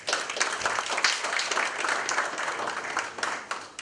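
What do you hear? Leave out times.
Audience applauding.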